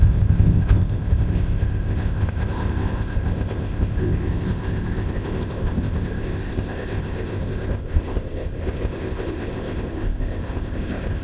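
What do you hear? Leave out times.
Freight train of a mixed manifest rolling steadily past, its cars' wheels running on the rails in a continuous rumble.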